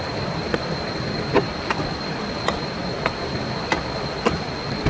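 A steady high-pitched insect drone, with sharp knocks or taps at irregular intervals, about one or two a second.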